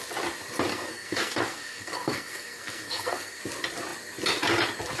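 Wooden spoon stirring and mashing thick ugali (stiff maize-flour dough) in a pot, with irregular knocks and scrapes of the spoon against the pot.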